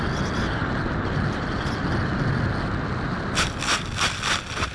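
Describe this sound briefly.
Bixler foam plane's electric motor whine and wind rush on its onboard camera.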